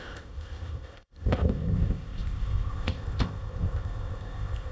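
Steady rumbling wind and road noise from riding a bicycle along a road. It cuts out abruptly for a moment about a second in, and two sharp clicks come a little past the middle.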